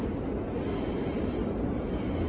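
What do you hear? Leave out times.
Vintage R9 subway car in motion, heard from inside the car: a steady, loud rumble of steel wheels on the rails.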